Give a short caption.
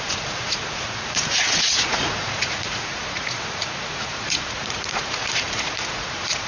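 Fresh lettuce leaf crinkling and crackling as hands lay it down and fold it over a slice of ham.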